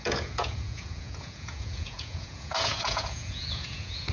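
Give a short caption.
A few scattered knocks and rustles from a landing net with a freshly caught fish being handled at the water's edge.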